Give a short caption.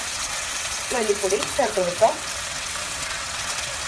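Onion-and-tomato masala sizzling steadily in a nonstick frying pan.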